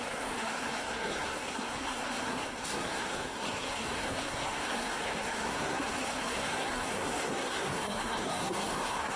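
A fat bike's wide tires pushing through shallow floodwater, a steady swishing and splashing that grows louder as the bike comes closer, swelling near the end.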